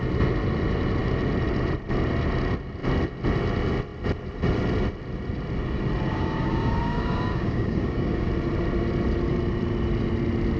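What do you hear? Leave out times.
Motorcycle engine running at road speed under heavy wind rush on a bike-mounted camera, its pitch rising and falling with the throttle.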